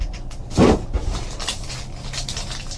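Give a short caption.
A cardboard Panini Luxe hobby box being opened by hand and a foil-wrapped card pack pulled out and handled: scattered taps, scrapes and rustles.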